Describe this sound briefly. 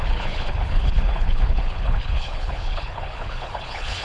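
Wagons of a short goods train rolling past, the wheels clicking over rail joints.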